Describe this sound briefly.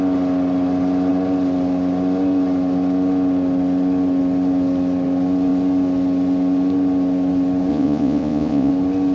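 Jet-drive outboard motor on an aluminium jon boat running steadily at planing speed, holding one even pitch.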